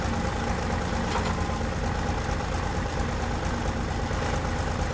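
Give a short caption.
John Deere 27D mini excavator's diesel engine running steadily while the boom, arm and bucket are worked.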